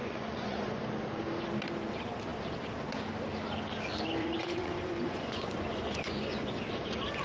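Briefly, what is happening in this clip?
Water splashing and trickling as a man washes his face by hand, with many small drips and splashes. Birds call now and then.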